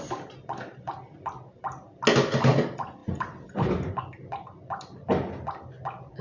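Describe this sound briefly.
Kitchen handling sounds while making dough.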